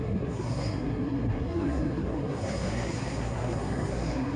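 MTR M-train heard from inside the car as it pulls away into the tunnel: a steady low running rumble with a motor hum rising in pitch over the first second and a half, and faint high wheel squeals about half a second in and again from about two and a half seconds on.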